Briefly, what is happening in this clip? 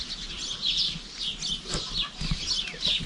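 Birds chirping: many short, high chirps.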